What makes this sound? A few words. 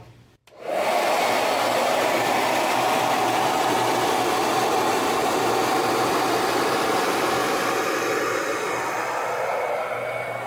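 hair dryer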